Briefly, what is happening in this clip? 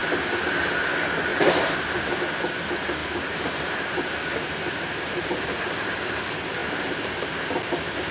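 EuroCity train's passenger coach running at speed, heard from inside: a steady rumble of wheels on rail with a faint high whine, broken by a few sharper knocks.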